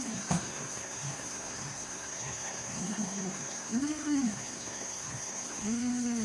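Forest ambience: a stream running under a steady high-pitched insect drone. A few short low calls rise and fall in pitch, one near the start and a couple in the second half.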